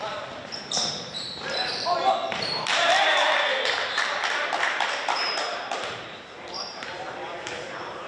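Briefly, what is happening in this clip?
Volleyball play on a hardwood gym floor: repeated sharp ball hits and bounces, and players shouting, all echoing in the large hall.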